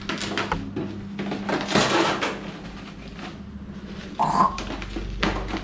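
Handling noises as a plastic-wrapped pet carrier is opened to let an African grey parrot out: rustling plastic with clicks and knocks, and a brief higher-pitched sound about four and a half seconds in.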